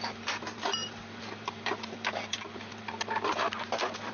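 Irregular clicks, taps and light knocks of metal and plastic parts being handled as the mini lathe's end gear cover is taken off, over a steady low hum.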